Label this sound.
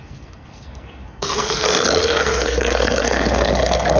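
water pouring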